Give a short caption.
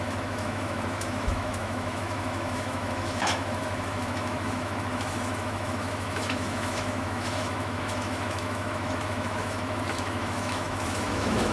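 Ground chicken bubbling and sizzling in broth in a frying pan, with a steady low hum underneath. Scattered sharp clicks, some of them chopsticks knocking against the pan as it is stirred.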